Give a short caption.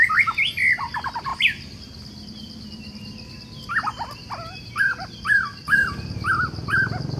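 Repeated bursts of bird chirps and short sweeping calls over a steady high-pitched insect drone.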